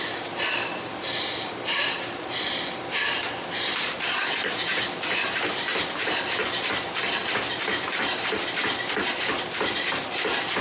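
Bare feet landing on foam floor mats while running in place doing high knees, an even beat of about three footfalls a second that starts about three and a half seconds in. Before that, and under the footfalls, there is hard breathing.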